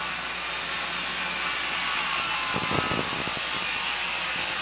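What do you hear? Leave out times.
Skil Mag 77 worm-drive circular saw ripping a 2x4 lengthwise, the blade running steadily through the wood.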